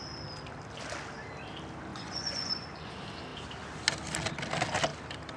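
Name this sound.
bird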